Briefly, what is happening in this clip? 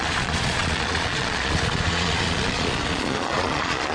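Mercedes-Benz SUV engine running steadily as the vehicle crawls across a steep side slope, with wind buffeting the microphone.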